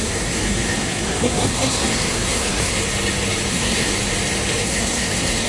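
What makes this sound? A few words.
background noise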